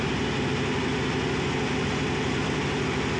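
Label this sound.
diesel train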